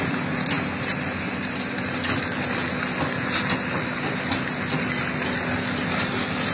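Excavator-mounted drum cutter grinding into a soft rock face. The machine runs steadily, with a constant low hum under a dense grinding noise and scattered small ticks of debris.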